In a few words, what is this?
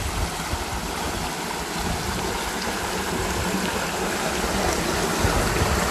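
stream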